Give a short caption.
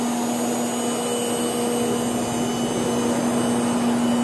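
Thermwood CNC router running.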